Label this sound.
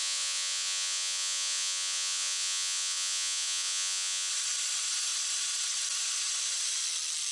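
angle grinder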